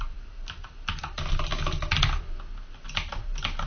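Typing on a computer keyboard: runs of key clicks in short bursts with brief pauses, as a line of code is entered.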